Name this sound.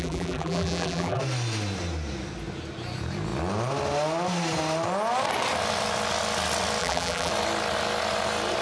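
race car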